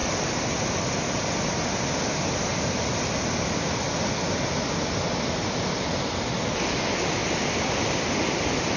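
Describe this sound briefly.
Rushing white water of a fast mountain river and waterfall: a steady, even rush of water.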